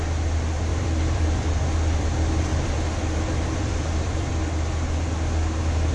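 Steady flight-deck noise of a Boeing 737-800 in flight: even rushing of airflow and air-conditioning with the engines' low, steady hum underneath.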